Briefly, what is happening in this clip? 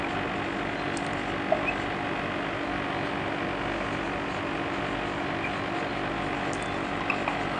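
A steady background hum, like a machine or fan.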